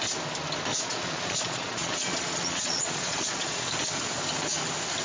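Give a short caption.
High-speed rotary screw-capping machine running: a steady mechanical hiss and low hum.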